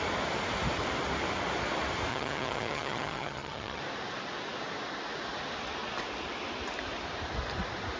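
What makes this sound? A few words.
waterfall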